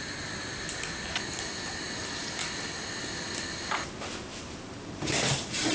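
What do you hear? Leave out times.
Kitchen prep sounds: scattered clinks and knocks of metal utensils and dishes.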